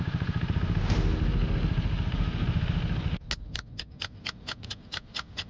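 Motorcycle engine running with a dense, pulsing rumble, stopping abruptly about three seconds in. A steady run of sharp clicks follows, about four a second.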